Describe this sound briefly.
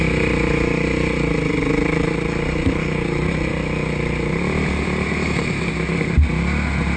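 Dirt bike engine running while riding along a dirt trail.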